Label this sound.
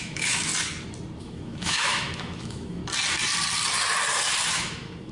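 grout scraper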